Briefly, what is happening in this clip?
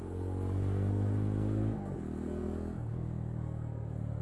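TVS Apache RTR 200 4V's single-cylinder engine under way, its revs climbing and falling with many gear changes.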